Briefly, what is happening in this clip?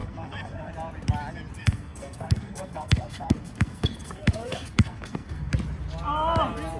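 A basketball bouncing on an outdoor hard court during a pickup game, with irregular sharp knocks from the ball. Players call out now and then.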